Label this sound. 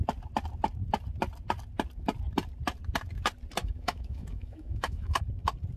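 tuna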